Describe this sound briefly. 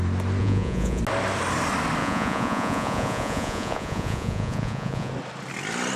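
Car engines revving hard and accelerating through the gears, the pitch climbing and dropping back at each shift several times.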